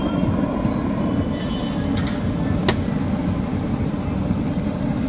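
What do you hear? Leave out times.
Steady low rumble of street noise.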